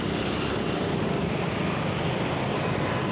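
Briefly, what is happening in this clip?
Heavy motor-scooter traffic running past on a city street, with horns tooting several times.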